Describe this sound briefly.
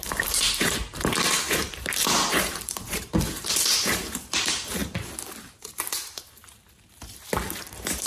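Hands stretching, squeezing and folding glossy slime, making dense wet clicking and crackling in long bursts.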